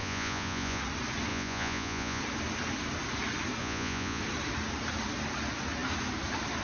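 Steady urban background noise: a continuous even rush with a faint low hum under it and no distinct events.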